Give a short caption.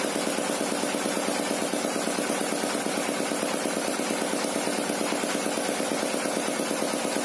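Engine driving a sawmill's circular saw blade, running steadily with a fast, even pulse and no change in load, as the blade spins with no log being cut.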